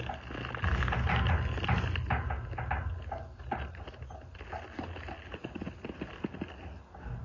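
A saddled horse shifting and stepping right beside the microphone: scattered light hoof steps and clicks in the dirt, over a low rumble that is loudest a second or two in.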